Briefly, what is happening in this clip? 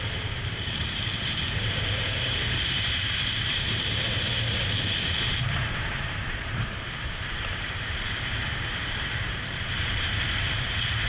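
Wind rushing over the microphone of a paraglider pilot's camera in flight. It makes a steady low buffeting rumble with a hiss higher up that strengthens and eases a few times.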